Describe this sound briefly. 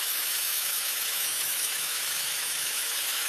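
Power tool fitted with an old tile cutting disc, grinding the teeth of a bandsaw blade.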